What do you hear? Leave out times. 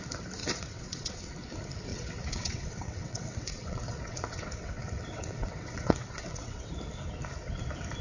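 A wood ant mound sizzling: thousands of ants crawling over the dry conifer needles of the nest make a faint, continuous crackling hiss.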